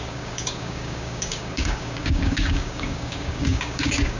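Computer keyboard keys pressed in short, irregular clicks, a few of them heavier strikes with a dull low thump.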